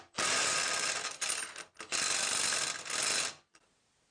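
Milwaukee M18 mid-range impact wrench hammering as it loosens a nut on a bolt. There is a brief blip, then two bursts of about a second and a half each, and the hammering stops a little before the end.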